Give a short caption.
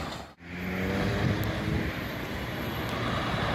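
Articulated trucks, including Mercedes-Benz Actros tractor units, driving past one after another with their diesel engines running.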